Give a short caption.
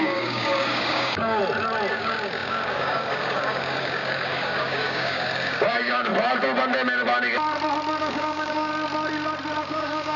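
A voice over an engine running steadily, the sound changing abruptly several times.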